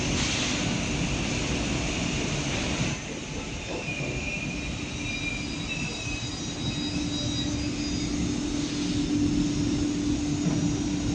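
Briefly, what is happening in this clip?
Multi-spindle CNC router machining a wooden door panel: a steady loud machine noise of spinning router spindles cutting wood together with the dust extraction.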